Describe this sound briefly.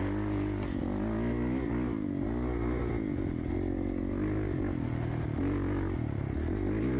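Dirt bike engine under way on a dirt trail, its pitch rising and falling again and again as the throttle is opened and closed.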